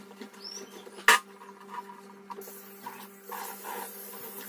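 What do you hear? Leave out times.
Hand dishwashing at a stainless steel sink: dishes and cutlery clinking and being scrubbed.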